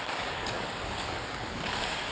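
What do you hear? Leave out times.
Ice skates scraping and carving over the ice during play, heard from a player's own camera, with several sharp clicks of a hockey stick on the puck.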